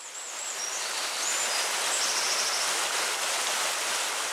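Steady rushing-water ambience fading in, with a few faint high bird-like chirps and a short trill over the first couple of seconds.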